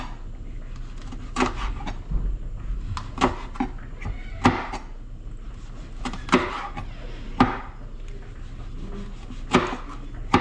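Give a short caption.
Chef's knife chopping a bell pepper on a plastic cutting board.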